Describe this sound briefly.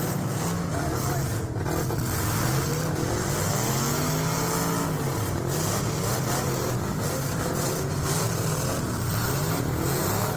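Several demolition derby cars running hard together, their engines revving up and down over and over in overlapping rising and falling pitches, with a few sharp knocks.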